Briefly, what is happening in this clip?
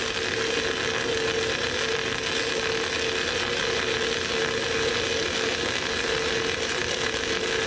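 Flux-cored arc welding with E71T-8 (NR-232) self-shielded wire: the arc crackles and spatters steadily through a horizontal fillet weld, with a steady hum underneath.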